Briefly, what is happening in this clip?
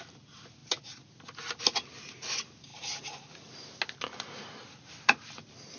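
Cloth rubbing over the plastic body of a Panasonic AVCCAM camcorder in short wiping strokes.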